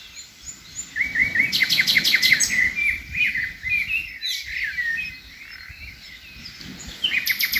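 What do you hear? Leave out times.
Songbirds singing and calling: several loud, fast rattling trills and many short chirps, over a low, steady wash of the sea.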